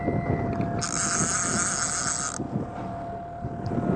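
Fishing reel's drag buzzing for about a second and a half, starting about a second in, as a hooked fish pulls line off the loosely set drag. Under it run a steady hum from the boat's running outboards and wind on the microphone.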